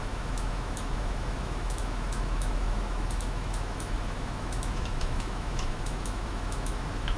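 Computer mouse and keyboard clicks as vertices are grabbed and placed: short, irregular clicks over a low steady hum.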